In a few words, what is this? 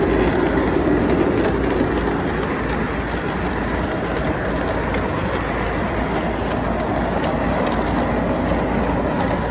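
model train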